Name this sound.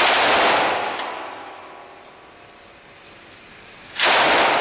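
machine gun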